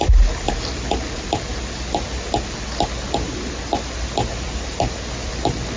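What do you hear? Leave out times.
Plastic stylus tip tapping on a tablet's glass screen with short drawing strokes.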